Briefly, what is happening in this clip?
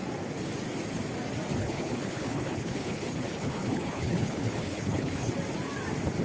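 Heavy rain and strong gusty wind, the wind buffeting the microphone, over the surf of a rough sea.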